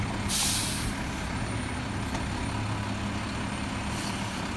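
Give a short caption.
Automated side-loader garbage truck's diesel engine running steadily under broad hiss.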